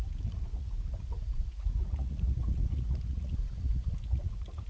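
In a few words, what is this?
boat hull water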